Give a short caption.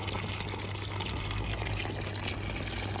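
Water running in a steady stream from the curved spout of a cast-iron Roman nasone drinking fountain, splashing onto the stone below.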